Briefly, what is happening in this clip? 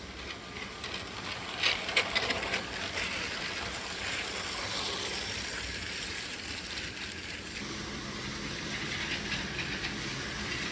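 Motorized Lego trains rolling on plastic Lego track, a steady light rattle of wheels and motors with clicking as wheels pass the track joints.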